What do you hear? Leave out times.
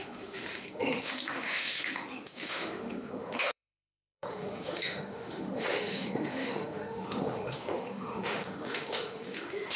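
Close, wet eating sounds of pork ribs in a thick caldereta sauce being eaten by hand: chewing, lip smacking and sticky fingers, a dense run of short clicks and squelches.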